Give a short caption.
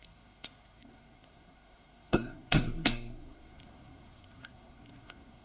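Eggs cracked against a glass mixing bowl and opened into it: sharp taps on the glass in a few spaced pairs, with a brief crackle of shell being pulled apart and small ticks between.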